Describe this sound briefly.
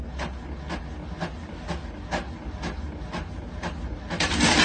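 Epson inkjet printer running.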